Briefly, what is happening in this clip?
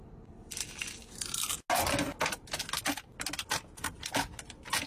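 Close-up food handling and eating sounds: irregular crackles, scrapes and crunches, with sharp clicks and short noisy bursts coming and going.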